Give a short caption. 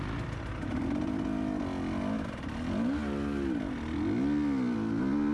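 Trail motorcycle engine revving up and down over and over.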